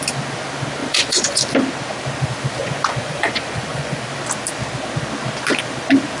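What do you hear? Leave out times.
Scattered light clicks and taps of a plastic ruler, mechanical pencil and drawing paper being handled and shifted on a desk.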